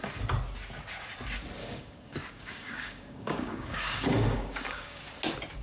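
Rustling and knocks from a handheld phone being carried about, with a louder thump about three and a half seconds in and a sharp click about a second later.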